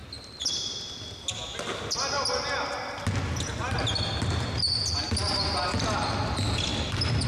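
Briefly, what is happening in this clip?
Basketball bouncing on a hardwood court in a large, mostly empty hall, with players' voices.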